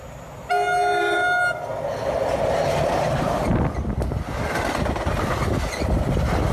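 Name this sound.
train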